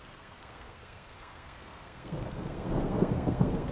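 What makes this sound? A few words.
thunderstorm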